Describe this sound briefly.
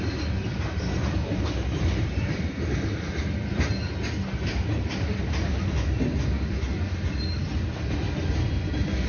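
Freight cars of a long, slow-moving freight train rolling past close by: a steady rumble of steel wheels on rail, with scattered clicks as wheels cross rail joints and brief faint high wheel squeals.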